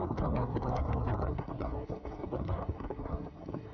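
Strong hurricane wind buffeting the phone's microphone in loud, gusting rumbles, strongest about a second in.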